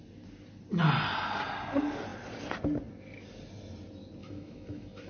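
A man's sudden deep gasping inhale about a second in, ending a breath hold on empty lungs, then fading over the next couple of seconds.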